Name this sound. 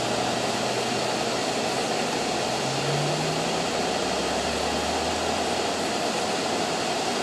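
vehicle interior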